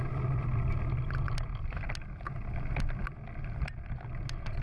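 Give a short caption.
Riding fast along a bumpy dirt track: a steady low rumble of wind buffeting and motion, with frequent sharp clicks and rattles as the mount jolts over the ruts.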